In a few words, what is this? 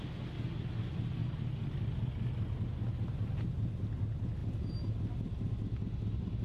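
car engine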